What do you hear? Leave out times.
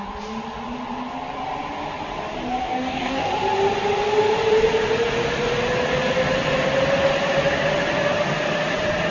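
Sapporo Subway Toho Line train, a rubber-tyred metro, pulling out of the station and accelerating past: its traction motors whine, rising in pitch over a steady rolling rumble.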